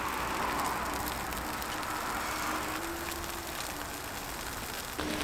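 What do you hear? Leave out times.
Steady sizzling of eggs and bread frying on a steel flat-top griddle.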